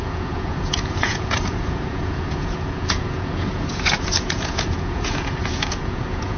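Trading cards being handled and sorted by hand: scattered light clicks and soft rustles of card stock, the sharpest click about a second in, over a steady low hum.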